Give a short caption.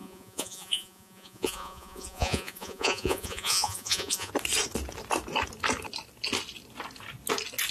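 Close-miked ASMR eating sounds: biting into and chewing thick rice cakes in sticky red sauce, with many sharp, irregular wet mouth clicks and smacks.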